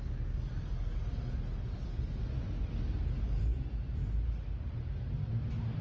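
Engines and exhausts of lowered cars running as they roll slowly past at low speed, first a Honda Civic sedan, then a Honda S2000. A steady low sound with no sharp revs.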